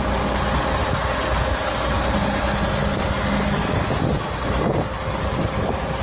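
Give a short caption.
Kenworth T600's Detroit Diesel DDEC engine running steadily at a raised speed.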